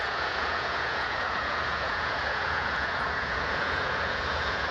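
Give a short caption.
The four Pratt & Whitney F117 turbofans of a Boeing C-17A Globemaster III running as the aircraft moves on the ground. The engine noise is loud and steady, with a high whine over it.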